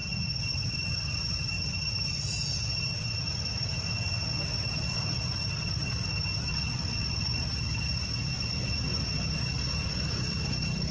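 Insects droning steadily at two high pitches, over a low background rumble that swells louder near the end.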